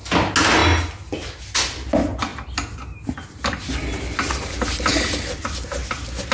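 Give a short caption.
Irregular handling noises of hand tools on the air compressor's plastic casing: clicks, scraping and rubbing.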